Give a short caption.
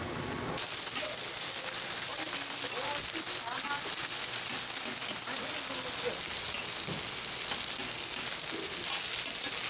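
Food deep-frying in hot oil at a street-food stall's fryer: a steady sizzle with many fine crackles.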